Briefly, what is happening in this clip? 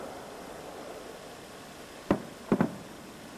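Combat noise at night.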